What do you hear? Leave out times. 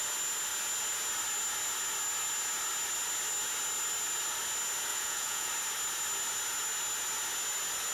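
Homemade leaf blower running steadily: a high, constant motor whine over a rush of blown air.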